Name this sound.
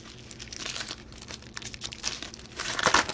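foil wrapper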